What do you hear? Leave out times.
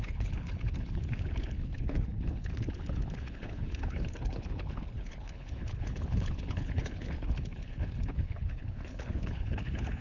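Mountain bike riding fast down a rough trail, heard from a rider-mounted camera: wind buffeting the microphone under a constant clatter of tyres, chain and frame over stones.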